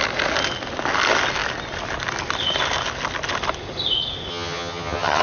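Dry food pellets being poured from a plastic bag into a hollow log, with the bag rustling, in several bursts. A few short, high bird notes sound in between.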